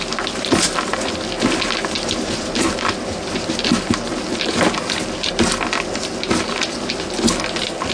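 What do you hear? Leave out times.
Rubber-gloved hands tossing and rubbing julienned Korean radish with red pepper flakes in a plastic basin: a steady wet rustling crackle of the strips, full of small quick clicks. This is the first step of kimchi stuffing, tinting the radish red with the pepper flakes before the rest of the seasoning goes in.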